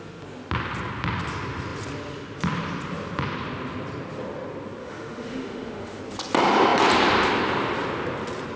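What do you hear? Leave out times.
Tennis ball knocks, from racket strikes and bounces on the sports-hall floor: about eight sharp hits spread irregularly, each ringing on in the big hall's echo.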